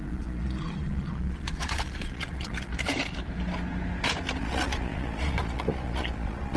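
Chewing a fried jalapeño bite, with scattered short crackles and clicks, the sharpest about two and a half seconds in, over a steady low rumble inside a car.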